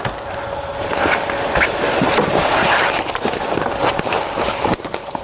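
Footsteps crunching through dry brushwood and sawdust, with irregular snaps and crackles of twigs underfoot, over a faint steady hum.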